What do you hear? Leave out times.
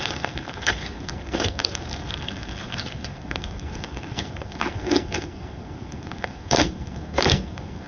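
Glossy slime being squished, stretched and poked by hand, giving irregular sticky clicks and crackling pops.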